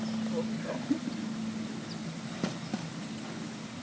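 Near quiet over a faint steady hum, with a few faint knocks as a rider dismounts from a standing horse: saddle and tack being handled.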